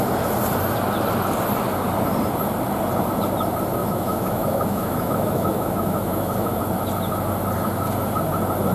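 Steady low rumble of outdoor background noise with a faint hum, and faint short chirps repeating a few times a second.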